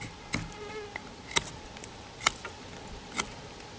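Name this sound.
knife whittling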